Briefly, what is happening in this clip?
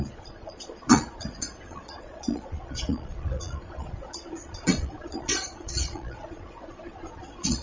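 Eating rice by hand from a steel plate: frequent short clicks and smacks of chewing and of fingers mixing rice against the plate, with two stretches of low rustling as the rice is worked. A faint steady hum sits under it.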